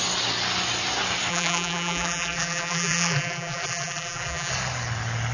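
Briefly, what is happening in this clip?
Diesel pulling tractor's engine at full throttle, dragging the weight-transfer sled down the track.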